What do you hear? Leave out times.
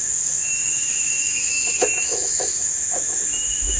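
Steady high-pitched drone of field insects, crickets among them.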